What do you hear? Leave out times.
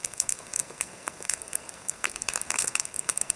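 Large wood campfire of stacked branches burning, crackling with dense, irregular pops and snaps.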